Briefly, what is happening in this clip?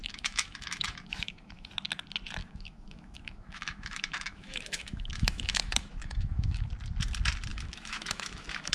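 Kittens crunching dry kibble off an enamel plate close up: a dense, irregular run of small crisp crunches and clicks.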